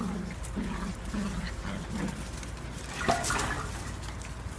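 Eight-week-old whippet puppies play-fighting: a run of short, low growls, about three a second, then a sharper, louder sound about three seconds in.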